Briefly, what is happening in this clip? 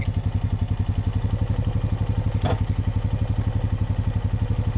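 Dirt bike engine running while ridden along a rough woodland trail, its pitch rising and falling with the throttle.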